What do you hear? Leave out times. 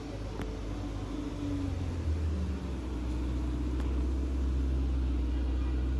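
Ferrari Portofino's twin-turbo V8 running with a deep, steady rumble as the car creeps off in traffic.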